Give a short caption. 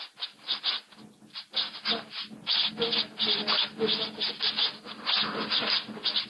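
Marker pen writing words on a white board: a string of short, faint scratching strokes.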